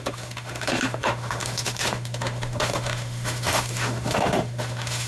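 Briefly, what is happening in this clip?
Tape being peeled and ripped off a small cardboard box, with packaging and a plastic bag crinkling in the hands: irregular sharp crackles and rips, over a steady low hum.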